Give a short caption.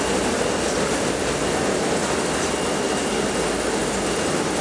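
Steady, loud din of a running poultry dressing line: the overhead shackle conveyor and plant machinery running, with water splashing in the trough and a thin steady high whine over the noise.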